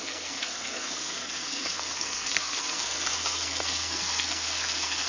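Steady rush of running water from a small creek and trickle beside the trail, growing a little louder a few seconds in.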